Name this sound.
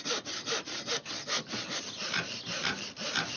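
wood scraping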